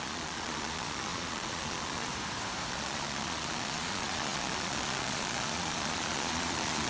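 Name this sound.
rushing water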